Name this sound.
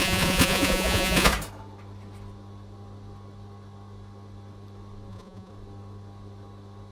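sewing machine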